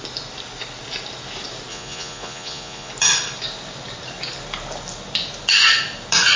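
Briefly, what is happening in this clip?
Metal spoon clinking and scraping against a ceramic bowl while scooping up chilli and rice.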